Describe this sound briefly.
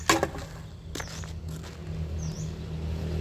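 A steel shovel scraping into a heap of soil and tipping it into a wheelbarrow.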